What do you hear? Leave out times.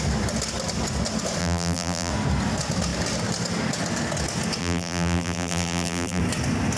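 Frog-fishing arcade game running, its turntable of plastic frogs turning with a steady, dense mechanical clatter.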